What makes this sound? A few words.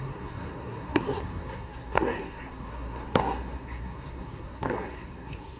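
tennis ball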